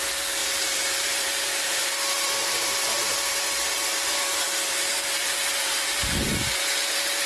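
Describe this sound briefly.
Pumpkin J-G9612 4-inch 650 W angle grinder running at no-load with no disc fitted: a steady high whine over a hiss of motor and fan noise.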